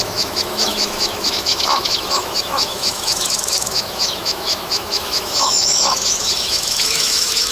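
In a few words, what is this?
insects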